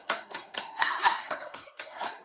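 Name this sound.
clapping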